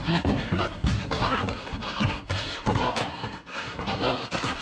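A person breathing hard and panting, with hurried footsteps and knocks as they move quickly over a debris-covered floor.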